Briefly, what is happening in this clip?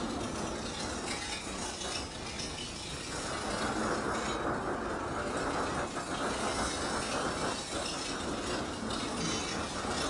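Freight train coal gondolas rolling past at close range: a steady, dense noise of steel wheels running on the rails.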